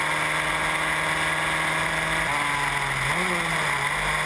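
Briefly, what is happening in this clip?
Onboard sound of a Van Diemen Formula Renault single-seater's engine running hard at high revs.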